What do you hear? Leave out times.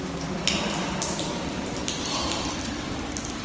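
Water dripping and trickling inside a damp rock tunnel: a steady hiss of running water scattered with sharp drips.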